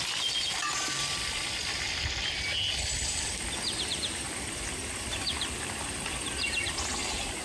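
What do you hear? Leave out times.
Steady low rumble of wind on the microphone, with a few faint bird chirps and a single light knock.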